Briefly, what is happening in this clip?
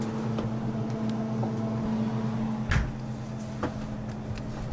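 Metal palette knife and scraper working cream cheese frosting on a cake, with soft smearing and about six sharp metal clinks.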